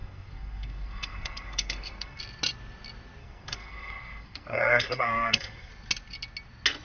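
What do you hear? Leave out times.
Scattered sharp metal clicks and clinks of pliers working on a tricycle's rear wheel hub, trying to loosen a stuck nut that keeps turning.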